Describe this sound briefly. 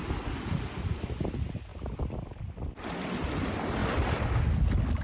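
Sea waves washing onto the shore.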